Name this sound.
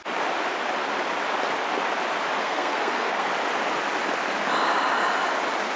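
rain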